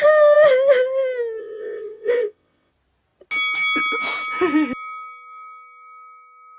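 A young woman's drawn-out crying wail, wavering and slowly falling in pitch for about two seconds. About three seconds in come clicks and a bell-like notification ding that rings on and fades over about three seconds, with a short sob over its start.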